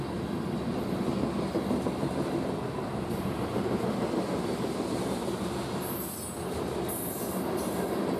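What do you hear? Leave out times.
Loaded sand train of covered hopper cars rolling past at speed: a steady rumble and clatter of steel wheels on the rails, with brief high-pitched wheel squeals several times.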